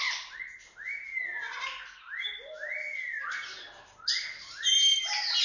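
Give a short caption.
Goffin's cockatoo squawking: harsh screeches.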